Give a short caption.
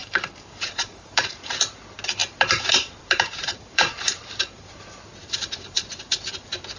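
Hand ratchet or spanner clicking in rapid bursts as bolts are run in and tightened on a small two-stroke engine's casing, with short pauses between bursts.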